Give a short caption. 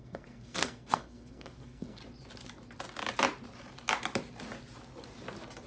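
Corrugated cardboard mailer being torn and pried open by hand: a series of short rips and scrapes.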